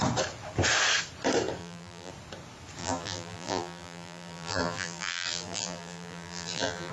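Double-sided tape being pulled off its roll and torn against a clear acrylic block, two short rasps, with scattered light clicks and taps as the block and card are handled on a cutting mat.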